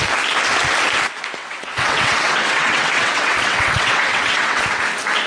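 Audience applauding after a talk, with a short break about one and a half seconds in before the clapping picks up again and tails off near the end.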